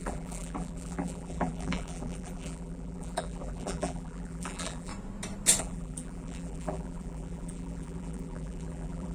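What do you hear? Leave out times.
Kitchen knife cutting a toasted egg sandwich on a glass plate: scattered small clicks and scrapes as the blade goes through the crust and touches the plate.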